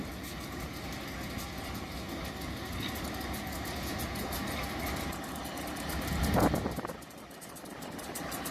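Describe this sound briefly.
Diesel-electric locomotive's engine running as the engine moves slowly up to couple onto a passenger train as a banker.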